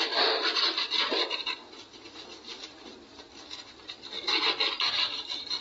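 Aluminium foil crinkling and tearing as a knife cuts open a foil packet, in two spells of quick, scratchy crackle: one at the start lasting under two seconds, and another about four and a half seconds in.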